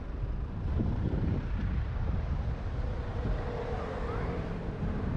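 Steady rushing of wind and road noise on the rider's action-camera microphone while coasting a bicycle downhill in a bike lane, with the hum of nearby car traffic.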